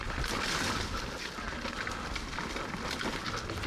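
Mountain bike ridden over a rough trail: tyre noise on dirt and rocks with frequent knocks and rattles over a low rumble.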